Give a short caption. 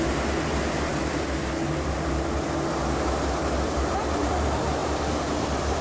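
The Saut du Doubs waterfall on the Doubs river.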